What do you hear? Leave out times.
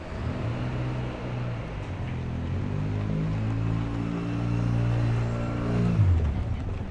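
Road vehicle engine on a city street.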